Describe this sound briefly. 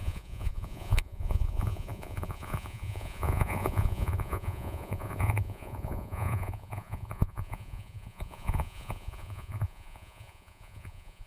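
Wind buffeting a camera microphone mounted on a windsurf rig, over the rush and hiss of water as the board speeds across choppy water.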